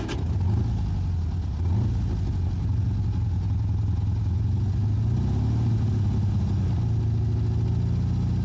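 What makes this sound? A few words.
car engine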